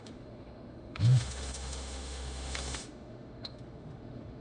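Vacuum pump of a Pace SOLDR-X-Tractor desoldering station switching on about a second in with a thump, then running for about two seconds with a loud hiss of suction over a low hum before cutting off. The hot extractor tip is drawing molten solder out of a through-hole socket pin.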